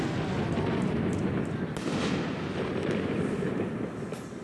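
Aerial fireworks bursting, with one sharp bang about two seconds in over a dense rumble of explosions that dies away near the end.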